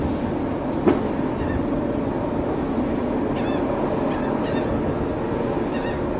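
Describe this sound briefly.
Steady low drone of a cruise ship's machinery heard from its open deck.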